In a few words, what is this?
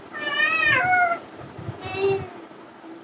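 cries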